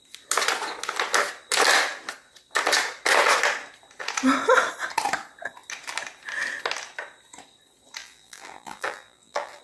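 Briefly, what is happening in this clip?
Nina Ottosson Hide N Slide plastic dog puzzle being nosed and pawed by a dog hunting for treats: irregular clatter and scraping of the plastic sliders and pegs, in bursts with short pauses.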